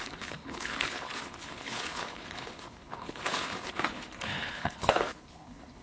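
Crinkling and rustling of loose paper pet bedding as it is shaken out of its plastic bag into a plastic cage tray and spread by hand, with a louder crackle about five seconds in.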